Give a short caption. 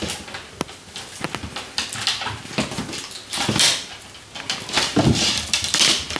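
Kittens' paws and claws scrabbling on a wooden floor as they play-fight, in quick irregular taps and thumps.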